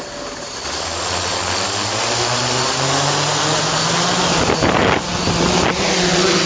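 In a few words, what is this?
quadcopter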